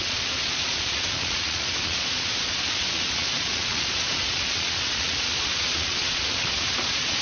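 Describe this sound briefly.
Steady rain: an even, high hiss with no single drops or claps standing out.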